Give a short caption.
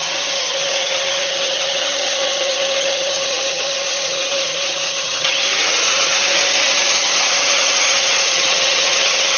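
Electric angle grinder running with an abrasive disc against the metal housing of an old drill: a steady motor whine under a grinding hiss.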